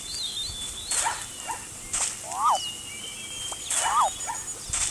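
Zebras' high yelping barks, each call rising and then falling in pitch, repeating every second or so, with sharp swishing sounds between them and thin whistling higher up.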